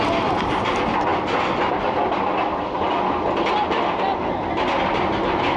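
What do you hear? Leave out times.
Bolliger & Mabillard floorless roller coaster train climbing its chain lift hill.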